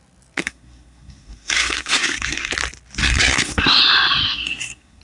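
Rustling, crinkling noise in two stretches, starting about a third of the way in and fading out near the end.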